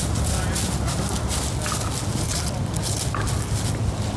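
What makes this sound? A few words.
puppy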